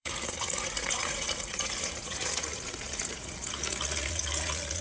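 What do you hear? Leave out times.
Liquid pouring steadily into a tank: chain oil being filled into a chainsaw's chain-lubrication oil tank.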